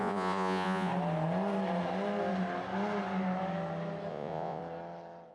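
BMW E30 3 Series rally car's engine revving up and down as the throttle is worked through a sideways slide, with tyre noise underneath. The sound fades out near the end.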